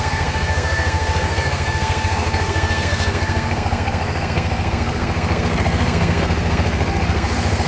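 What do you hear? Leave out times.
Sawmill band saw, belt-driven, running steadily as a wooden slab is fed through the blade, with a constant low drone.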